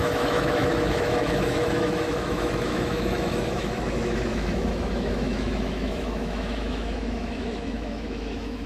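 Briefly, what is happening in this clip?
Trauma helicopter climbing away and flying off.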